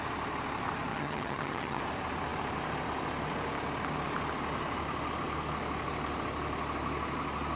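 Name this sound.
diesel engine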